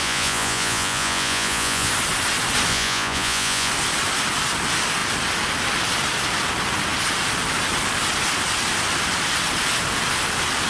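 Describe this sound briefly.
Fiber laser tube cutting machine cutting a steel tube: a steady, even hiss of assist gas jetting from the cutting nozzle.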